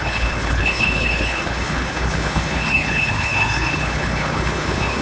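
Street traffic noise with an engine running close by; its low steady hum comes in about two seconds in.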